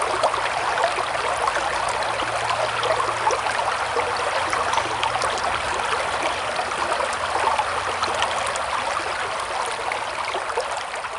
中路坑溪, 桃米里 - Stream and bird sound
Stream and bird sound
Zoom H2n MS+XY